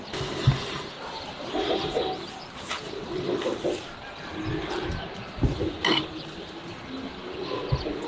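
Doves cooing softly in the background, with one sharp click about six seconds in.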